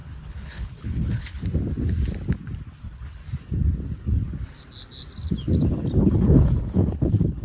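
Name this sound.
wind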